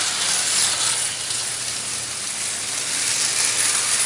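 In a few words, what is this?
toy train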